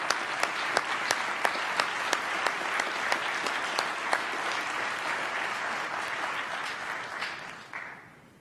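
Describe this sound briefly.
Audience applauding steadily.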